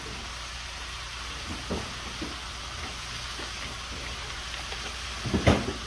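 Vegetables frying in a skillet, a steady sizzle throughout, with a few faint ticks and one sharp tap a little under five and a half seconds in.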